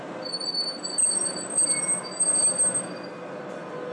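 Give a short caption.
Tram running on its rails, heard from inside the car: a steady rumble.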